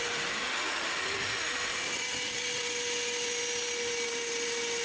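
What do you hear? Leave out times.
Diamond core drill boring through a wall, with a vacuum cleaner drawing off the dust at the bit.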